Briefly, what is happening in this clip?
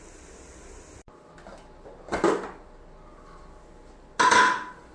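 Onions and spice powders sizzling in oil in a non-stick pan while a wooden spatula stirs them.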